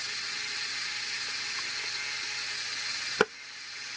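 Lego Technic gear train driven by a medium-sized Lego electric motor, running with a steady whir of the motor and its meshing plastic gears. A single sharp click comes about three and a half seconds in, after which the whir dips and builds back up.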